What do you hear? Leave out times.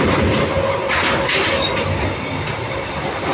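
Transperth A-series electric train heard from inside the carriage while running.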